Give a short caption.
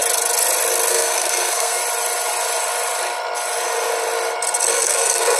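Gouge cutting a spinning black cherry bowl blank on a wood lathe: a continuous scraping hiss of the cut over the lathe motor's steady hum.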